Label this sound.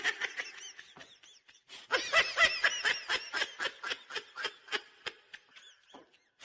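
laughter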